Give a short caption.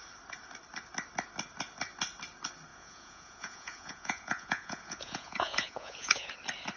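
Close-miked ASMR trigger sounds.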